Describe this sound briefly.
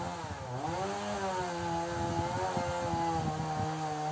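Two-stroke chainsaw running at high revs, its pitch dipping again and again as it bogs down in the birch wood.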